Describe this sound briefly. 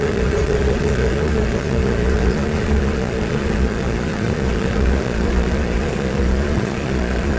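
LG washing machine running: its motor whine glides slowly up and down in pitch over a steady low hum.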